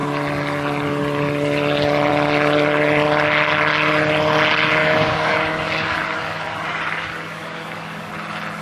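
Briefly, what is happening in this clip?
Homemade ultralight helicopter in flight, its engine and rotor making a steady droning hum.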